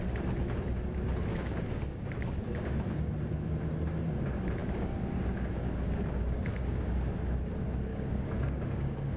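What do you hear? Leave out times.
A Scania K280UB bus's 9.3-litre five-cylinder diesel engine and ZF Ecomat six-speed automatic gearbox running under way, heard from inside the bus. The engine note rises and falls, over road noise and scattered rattles.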